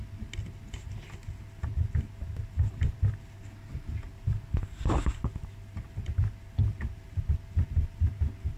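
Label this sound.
3D printer bed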